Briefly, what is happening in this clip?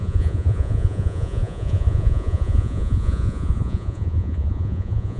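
Outdoor street ambience: a steady low rumble, like traffic noise.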